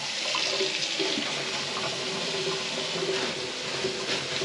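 Kitchen tap running steadily into a stainless steel sink and down the drain. This tests the drain line after a grease clog has been cleared.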